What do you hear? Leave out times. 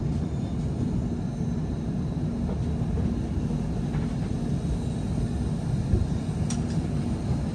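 Loaded goods train of hopper wagons rolling past on the rails, a steady deep rumble.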